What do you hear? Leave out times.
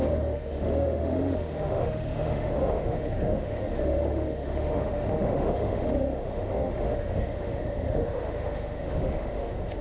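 Dirt bike engine running on a rough trail, the throttle opening and closing, with wind buffeting the microphone.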